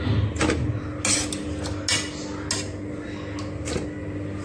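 Boiled tomatoes being moved from a pot into a blender jar: about five sharp knocks and clinks of kitchenware, spaced roughly a second apart.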